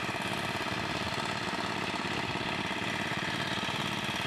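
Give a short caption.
Portable water pump running steadily, with water gushing through its hoses.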